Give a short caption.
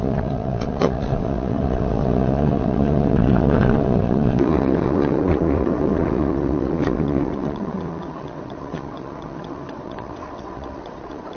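Car engine and road noise heard inside the cabin while driving.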